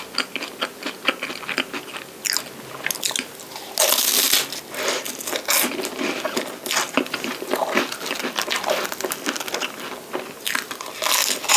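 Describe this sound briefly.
Crunching bites and chewing of chocolate-coated palmier carré, a flaky puff pastry, dipped in whipped cream. A steady patter of small crunches is broken by a few louder bites.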